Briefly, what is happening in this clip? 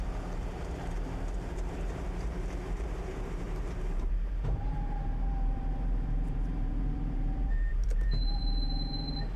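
Honda CR-X del Sol's electric TransTop roof mechanism working over the idling engine: its electric motors whine in several stop-and-start stages.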